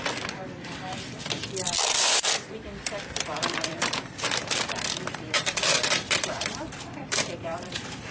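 Large clear plastic bag crinkling and rustling as gloved hands work it, with many small crackles and one loud, harsh rustle of about half a second roughly one and a half seconds in.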